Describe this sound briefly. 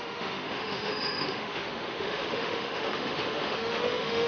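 Two electrically swung church bells ringing together in a full peal, heard under loud, steady street traffic noise.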